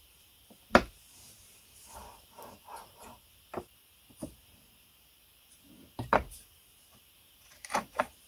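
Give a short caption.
Cast-iron parts of an 1898 meat grinder being handled and fitted back together on a wooden table: scattered clicks and knocks, with a few busier stretches of handling noise.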